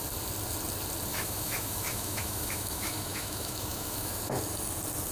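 Beef striploin and tenderloin sizzling steadily in a frying pan and a grill pan, with light grinding clicks, about three a second, from a wooden pepper mill turned over the meat, and one sharp knock about four and a half seconds in.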